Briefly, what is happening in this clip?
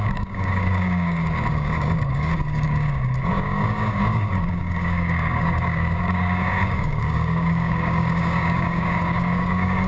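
Dirt bike engine running while riding, its note mostly steady with brief rises and falls in revs several times.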